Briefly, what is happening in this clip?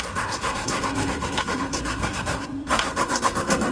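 Dried coconut flesh being grated on a metal box grater: fast, repeated rasping strokes.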